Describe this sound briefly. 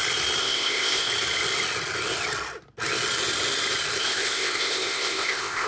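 Small electric food processor running as it chops mushrooms and a clove of garlic into a paste.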